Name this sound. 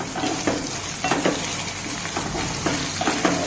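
frying food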